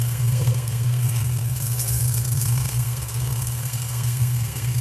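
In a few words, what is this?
water spray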